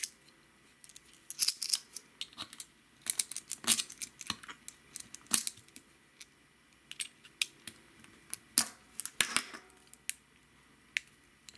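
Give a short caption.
Tip of a small precision screwdriver clicking and scraping against the crimped-on metal shell of a USB WiFi adapter's plug as it is pried at. The clicks come irregularly in short clusters with pauses between.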